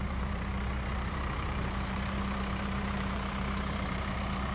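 Diesel truck engine idling steadily, an even low drone that does not change.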